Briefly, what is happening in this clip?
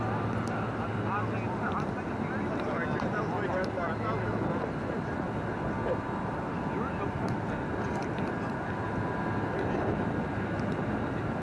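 Roundnet (Spikeball) play on an open field: a few short, sharp slaps of hands on the ball and off the net. Distant voices are heard under a steady low hum.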